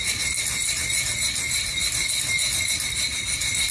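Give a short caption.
Coffee beans rattling and sliding inside a Nuvo ceramic hand roaster as it is shaken, a continuous rasping rattle.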